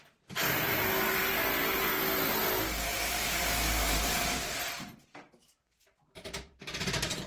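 Corded electric drill running under load for about four seconds, then winding down. A shorter, broken burst of sound follows near the end.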